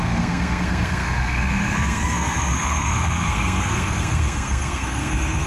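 A city transit bus running loud beside the curb, then pulling away, its engine a steady low rumble.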